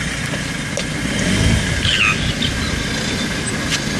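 Low steady rumble of an idling safari vehicle engine, with a bird chirping briefly about two seconds in.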